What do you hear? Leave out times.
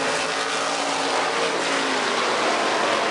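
A pack of hobby stock race cars running at speed on a dirt oval, many engines overlapping, their notes rising and falling as the cars pass and get on and off the throttle.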